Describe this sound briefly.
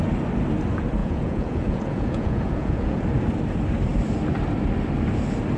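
Steady low rumble of a car driving along a snow-covered road, heard from inside the cabin: tyre, engine and wind noise.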